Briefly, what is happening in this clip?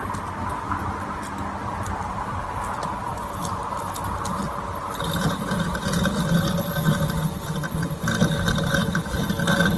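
Husqvarna Automower robotic lawnmower running on the lawn.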